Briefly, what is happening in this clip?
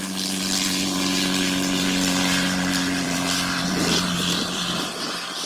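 A Jabiru light-sport airplane's engine and propeller running at full power on the takeoff run.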